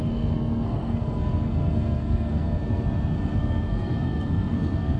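Boeing 737-800's CFM56-7B turbofan engines heard from inside the cabin beside the wing at climb thrust after takeoff: a loud, steady drone with several steady humming tones over it. A low hum in it fades out about a second in.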